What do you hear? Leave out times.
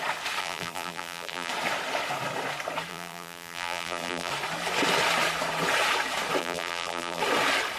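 Water splashing and churning as people wade and thrash through a shallow stream, over the stream's running water.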